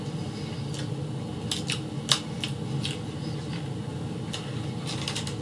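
Tortilla chips being handled, giving a scattered series of short dry clicks and crackles, over a low steady hum.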